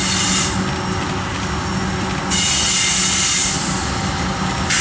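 Freight train rolling past, steel wheels on rail giving a steady rumble with a low hum. Over it come three bursts of high-pitched wheel squeal: briefly about half a second in, a longer one from about two and a half seconds to nearly four, and another at the very end.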